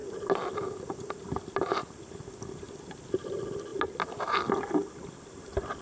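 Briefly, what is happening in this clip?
Water heard from below the surface, muffled: irregular gurgling and sloshing swells with sharp clicks and knocks scattered through.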